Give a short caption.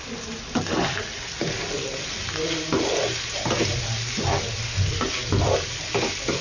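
Diced pork belly with shrimp paste sizzling in a nonstick wok while a wooden spatula stirs it, with frequent scrapes and clicks of the spatula against the pan.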